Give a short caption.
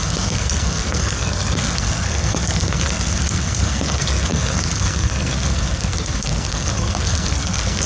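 Light rain.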